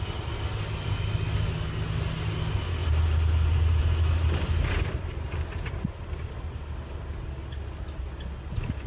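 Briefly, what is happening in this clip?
Cab noise of a diesel school bus under way.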